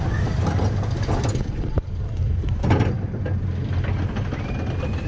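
Onboard a Flying Turns wooden bobsled roller coaster car as it rolls out of the station: a steady low rumble with scattered clatter, and a sharper knock about two and a half seconds in.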